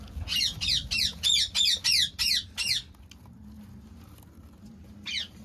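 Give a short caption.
An animal squawking: a quick run of about nine loud, high calls that each fall in pitch.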